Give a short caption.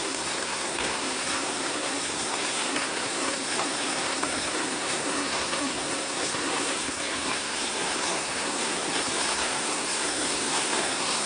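Automatic paper bag making machine running.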